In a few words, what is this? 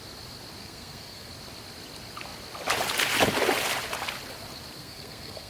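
wading splash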